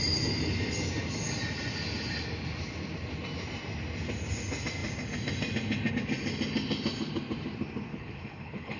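Double-stack intermodal well cars rolling past on steel rails: a steady rumble with rapid clacking of wheels over the track. It fades near the end as the last cars pass and the train moves away.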